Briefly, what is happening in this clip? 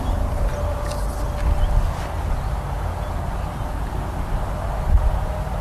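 Golf iron striking a ball.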